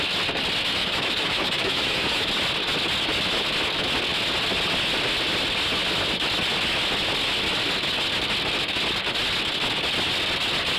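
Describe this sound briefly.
Hail and rain clattering on a car's roof and windshield, heard from inside the cabin.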